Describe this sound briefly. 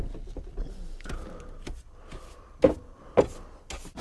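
Small hand brush sweeping out the camper van's floor.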